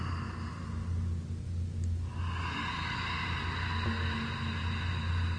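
Slow, audible breathing during a yoga flow: a long breath, a pause of about a second, then another long breath, over a low steady hum.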